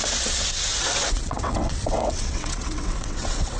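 Sculpin fillets sizzling in oil on a hot flat-top griddle. The hiss drops off about a second in, and a metal spatula then scrapes and knocks on the griddle as the fish is pushed into a plastic container.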